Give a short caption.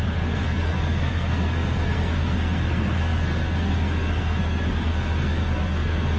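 Steady drone of a DynAero MCR01 ultralight's engine and propeller, heard inside the cockpit in flight.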